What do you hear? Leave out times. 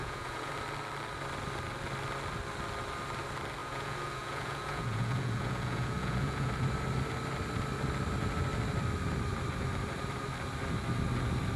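Drone's motors and propellers whining steadily, heard from the camera on board, with a slightly wavering pitch over a rough low rumble of buffeting air.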